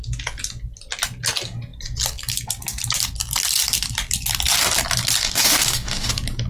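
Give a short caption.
Crinkling and tearing of a Topps Chrome foil card-pack wrapper being ripped open by hand.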